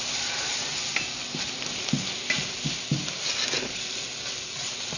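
Diced chicken breast sizzling in a stainless steel frying pan while a wooden spatula stirs in curry paste, knocking against the pan several times over a steady hiss.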